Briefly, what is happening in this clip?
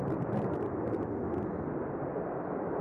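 Sukhoi Su-35 fighter jet's twin turbofan engines, a continuous heavy jet rumble as the aircraft flies overhead.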